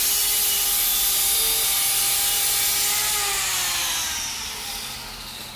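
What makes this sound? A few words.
circular saw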